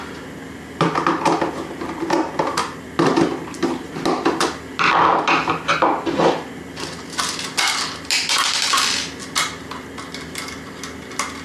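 Hand screwdriver backing out the small screws of a CNC controller box's top cover, then the cover being handled off: irregular clicks, scrapes and light clatter over a faint steady hum.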